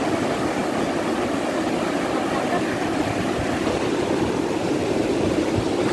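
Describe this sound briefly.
Sea surf: waves breaking and shallow foamy water washing over the sand, a steady rushing noise.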